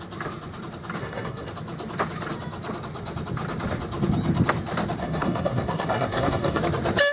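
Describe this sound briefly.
Small narrow-gauge steam locomotive hauling a train of carriages, coming closer and growing louder as it passes, with short clicks of the wheels over the rail joints.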